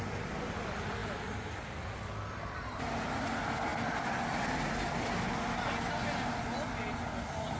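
Compact track loader's diesel engine running as the machine creeps along, with a steady low hum that grows louder and harsher from about two and a half seconds in.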